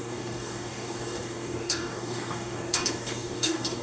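Zeppole dough frying in hot oil, a steady sizzle, with a wire spider skimmer clinking against the enamelled cast-iron pot several times in the second half as the dough balls are turned and held down.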